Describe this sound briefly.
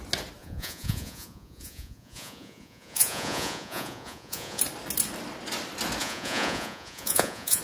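Road-bike tyre being worked onto the rim by hand: faint rubber rubbing and scraping against the rim, with short clicks in uneven bursts.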